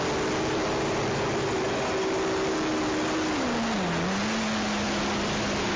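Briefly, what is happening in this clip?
Seven-inch FPV quadcopter's Racerstar BR2507S brushless motors and HQ 7x4x3 three-blade props heard from the onboard camera: a loud whine of several close tones that dips and wavers with throttle.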